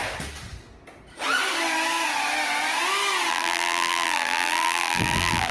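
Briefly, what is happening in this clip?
Small FPV quadcopter's electric motors whining on broken propellers, the pitch rising and falling with the throttle.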